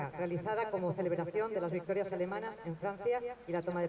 Burjasot, Valencia, España - Acto por la República
Acto por la República